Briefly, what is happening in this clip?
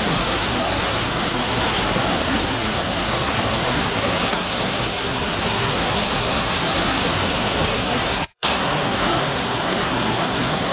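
Athabasca Falls, a large waterfall, giving off a steady, loud rush of falling water.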